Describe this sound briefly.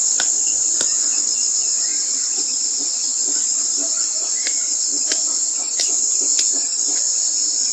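A steady, high-pitched chorus of insects drones on throughout, with irregular sharp knocks and taps scattered through it.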